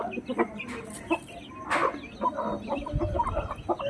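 Chickens clucking in short low calls while pecking grain off concrete, with frequent sharp beak taps.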